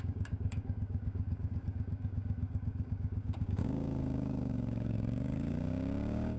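2012 Triumph Speedmaster's 865 cc parallel-twin engine idling with a lumpy, pulsing beat, with a few light clicks near the start. About halfway through it revs and the bike pulls away, the pitch rising; near the end the note drops for a moment as it shifts up, then runs on steadily at higher revs.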